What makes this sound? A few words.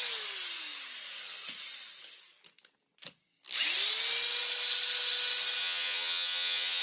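power drill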